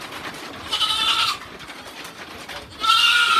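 Goats bleating, three calls: a short one at the start, one about half a second in, and a louder, longer one near the end that drops in pitch as it ends.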